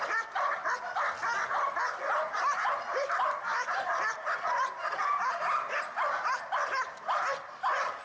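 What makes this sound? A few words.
dog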